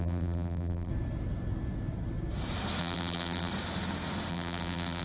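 Helicopter cabin noise in flight: a steady low rumble of rotor and turbine. About two and a half seconds in it cuts abruptly to a louder hiss with a steady high whine.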